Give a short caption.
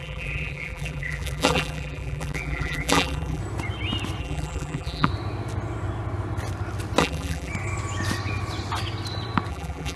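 Tennis ball struck by a racket and bouncing on a hard court.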